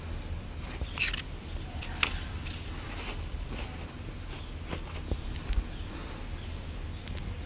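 Paper and packaging being handled: scattered crinkles, rustles and small clicks from the folded paper leaflet of an iPod shuffle, busiest in the first half.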